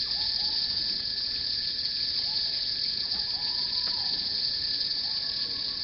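Steady high-pitched insect chorus in tropical forest at dusk, with a second, lower steady whine beneath it and a few faint, short chirping calls now and then.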